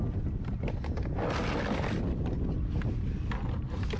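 A small fish flopping around under a kayak seat, knocking and slapping irregularly against the boat, with a louder rustling burst about one and a half seconds in. Wind rumbles on the microphone throughout.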